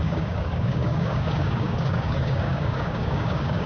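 Steady harbour ambience: a low rumble with a wash of noise above it and no distinct events.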